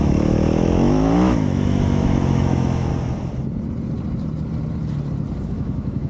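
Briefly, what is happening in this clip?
Yamaha Ténéré 700's parallel-twin engine heard from on board, revving up and down as the throttle is worked on a dirt trail, its pitch rising and falling several times.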